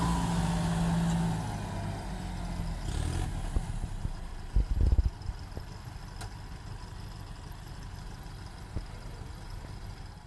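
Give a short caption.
Diesel tractor engines running hard, hitched to pull a loaded trolley out of mud, with a steady heavy engine note.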